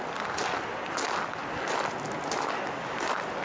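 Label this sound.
rooster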